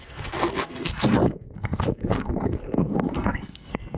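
Sea water splashing and sloshing against a camera held at the waterline as surf washes over a surfboard, in irregular rushing surges with a loud peak just over a second in.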